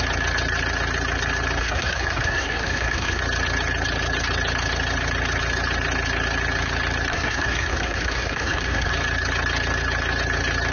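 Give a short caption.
Peugeot 505 GLD's four-cylinder diesel engine idling steadily, with a constant high whine over the running.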